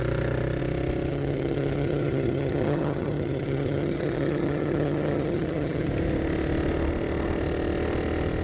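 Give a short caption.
Honda CB 300R's single-cylinder engine running steadily at road speed, heard from the rider's seat.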